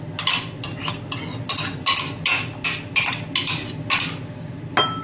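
Metal spoon scraping and knocking diced tomato out of a ceramic bowl into a stainless steel mixing bowl: a quick run of clinks, about three a second.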